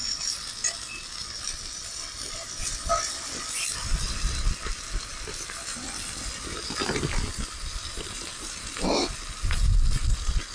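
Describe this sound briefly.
Bacon sizzling in a cast-iron skillet over a wood fire: a steady frying hiss with scattered pops and clicks as strips are laid in and turned with a fork.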